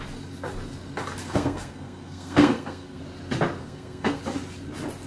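Household handling noises: about six knocks and clunks, like cupboard doors and objects being moved, the loudest about two and a half seconds in, over a low steady hum.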